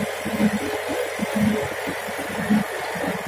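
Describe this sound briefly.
Tractor engine running steadily under load, driving a trailer-mounted clay mixer whose auger is pushing wet clay out of its nozzle.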